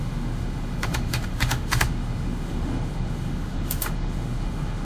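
Keystrokes on a computer keyboard typing a short password: a quick cluster of key clicks about a second in, then two more clicks around three and a half seconds in, over a low steady hum.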